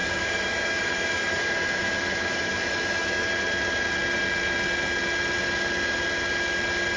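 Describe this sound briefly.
Steady cabin noise of a UH-60 Black Hawk helicopter in flight.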